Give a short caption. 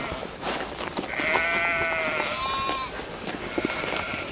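Sheep bleating several times.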